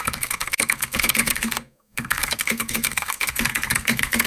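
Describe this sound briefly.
Rapid, continuous typing clicks on a computer keyboard.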